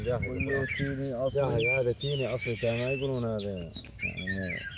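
A man's voice chanting in long, drawn-out, wavering notes, with small birds chirping in the background.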